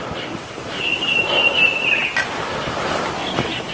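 A bird call outdoors: one high, steady whistled note about a second in, lasting just over a second, over a faint background hiss.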